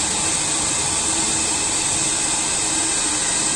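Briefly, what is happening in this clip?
GooDa TH-460NC twin-head duplex milling machine running steadily, its two opposed face-milling cutters machining both sides of a metal block at once. A constant high whine runs over the machine noise.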